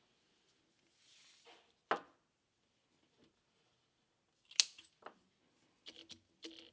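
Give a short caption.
Small scissors and hand tools handled at a leather workbench: about half a dozen sharp clicks and taps, spread unevenly, as thread is cut from a spool and tools are picked up and set down.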